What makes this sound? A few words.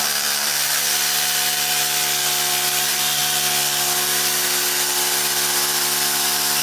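jigsaw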